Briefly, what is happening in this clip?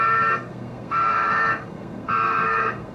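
MRI scanner running a scan sequence.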